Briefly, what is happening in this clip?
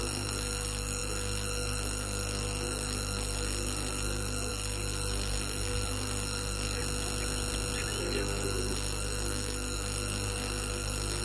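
Steady electrical hum made of many steady tones at once, with a few faint short calls now and then.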